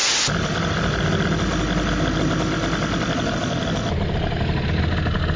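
A brief burst of TV static noise, then a small two-stroke scooter engine idling steadily with a fast, even pulse.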